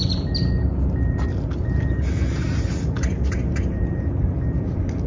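Steady wind rumble on the microphone over open water, with faint high bird chirps near the start and a run of faint short repeated tones. A brief hiss comes about two seconds in.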